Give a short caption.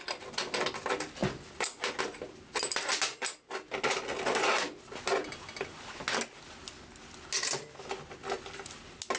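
Steel bars and square nuts clinking and clanking as they are handled and laid out on a steel workbench.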